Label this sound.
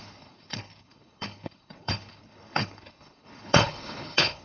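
anvil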